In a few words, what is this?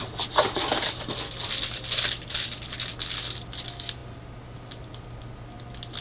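plastic bag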